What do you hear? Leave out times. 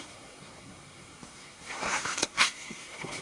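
Paper pages of a paperback colouring book being turned by hand.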